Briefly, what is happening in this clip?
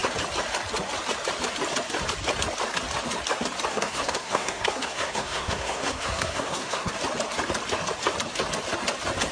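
A dog paddling its front legs in a plastic tub of water: rapid, continuous splashing and churning of water, steady throughout.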